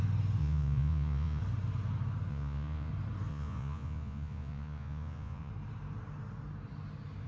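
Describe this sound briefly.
Road traffic passing close by.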